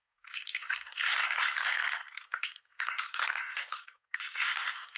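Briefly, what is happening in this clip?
Tissue-paper wrapping and a thin plastic bag crinkling and rustling in short bursts, with brief pauses between them, as a keyboard is unwrapped and slid out of its packaging.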